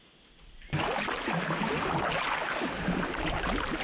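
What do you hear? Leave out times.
Paddling a pack canoe with a double-bladed paddle: water splashing and dripping off the blades, with many small irregular splashes and a low wind rumble.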